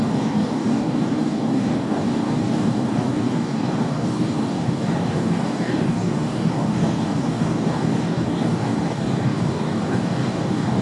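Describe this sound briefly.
Passenger jet's engines at takeoff power, heard from inside the cabin as a loud, steady rush through the takeoff roll and climb-out.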